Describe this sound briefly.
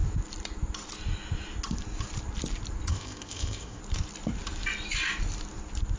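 Fingers mixing and squishing rice and curry on a steel plate: soft wet squelches with irregular small clicks and taps against the metal.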